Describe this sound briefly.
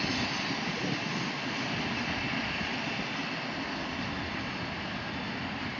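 Freight train of loaded cement hopper wagons rolling past on the rails, a steady noise that slowly fades.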